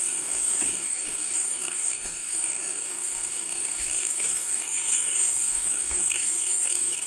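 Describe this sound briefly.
Homemade mini rotary tool, a small DC motor spinning a thin toothed cutting disc, grinding through a strip of wood with a high whine. It cuts in four runs.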